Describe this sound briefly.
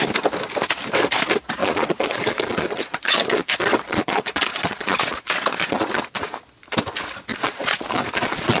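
Makeup products in cardboard boxes, tubes, bottles and plastic packaging clattering and crinkling as they are tipped and handed out of a cardboard box onto a flattened cardboard sheet: a continuous, irregular run of light knocks and rustles.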